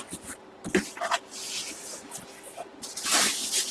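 Clear plastic bag rustling and crinkling as it is handled and pulled about in a cardboard box, in several short bursts, the loudest right at the start.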